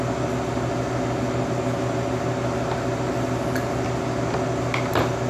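Steady hum of laboratory equipment, with a few light clicks of plastic transfer pipettes knocking against test tubes in a rack, the loudest a sharp double click about four and a half seconds in.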